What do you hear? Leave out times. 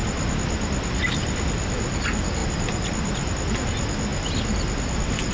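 An insect trilling steadily at one high pitch without a break, with a few scattered short chirps and a constant low rumble underneath.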